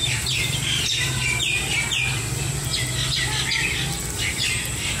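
Small birds chirping: a run of short, high, falling chirps, about two a second, thinning out in the last second or so.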